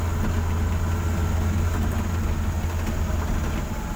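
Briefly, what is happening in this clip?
Car engine and tyre noise heard from inside the cabin while driving, a steady low drone.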